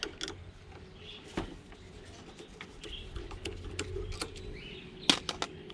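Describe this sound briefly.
Irregular clicks and knocks of a Singer sewing machine's plastic casing and metal mechanism being handled, pried at and worked with a screwdriver, as the clipped-in casing is taken off.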